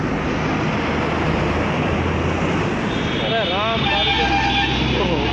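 A heavy truck's engine and tyres running close by on the highway, a loud steady noise with a low hum under it, with people's raised voices over it in the second half.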